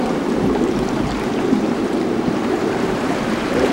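Steady wash of sea surf on the shore, an even rushing hiss that swells slightly near the end.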